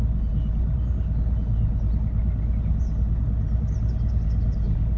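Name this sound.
outboard motor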